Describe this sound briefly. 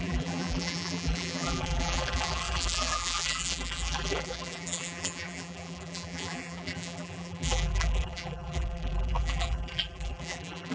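Scrap metal clanking and clinking as a material handler's grapple picks at a trailer load of old Craftsman lawn mowers.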